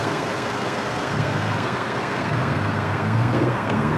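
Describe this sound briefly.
A car engine running over steady street noise.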